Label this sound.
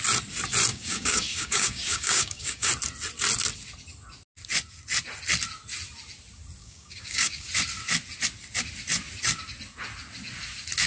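vegetable cutting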